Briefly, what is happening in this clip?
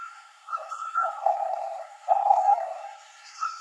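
Birds calling.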